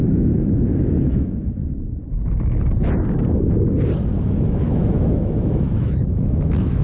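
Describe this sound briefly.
Wind rushing over the camera microphone in paraglider flight.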